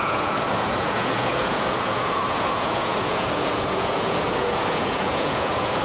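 Log flume ride in motion: a steady, loud rushing noise as the log boat travels along the water trough.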